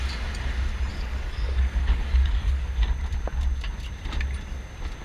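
Humvee driving along a rough street, heard from its roof: a low, uneven rumble with irregular knocks and rattles.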